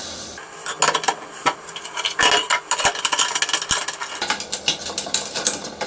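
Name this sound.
saw blade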